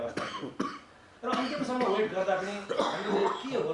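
A man coughing several times into his fist within the first second. After a short pause, about two and a half seconds of his voice follow.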